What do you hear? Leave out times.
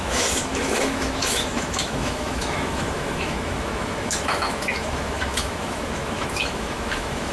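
Light clicks and taps of tableware: metal chopsticks set down on a ceramic bowl and a glass soju bottle handled, a few scattered small knocks over a low steady hum.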